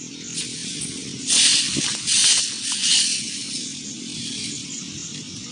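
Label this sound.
broom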